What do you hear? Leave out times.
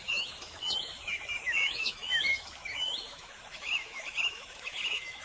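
Small birds chirping in quick, curving notes over the steady trickle of running water.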